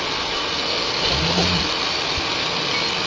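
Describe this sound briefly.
Handheld straight grinder running steadily, its disc buffing the rubber of a truck tyre to rough up the damaged area for a patch.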